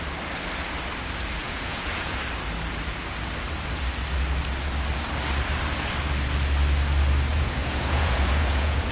Innstraße, Innsbruck, Österreich - Rain and Thunder under the trees
Rain thunder under, vogelweide, waltherpark, st. Nikolaus, mariahilf, innsbruck, stadtpotentiale 2017, bird lab, mapping waltherpark realities, kulturverein vogelweide, telefon klingelt
Innsbruck, Austria, June 2017